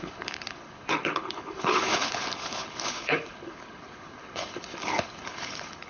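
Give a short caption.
Plastic bubble-wrap packaging crinkling and rustling in irregular handfuls as it is handled and unwrapped, with sharp crackles.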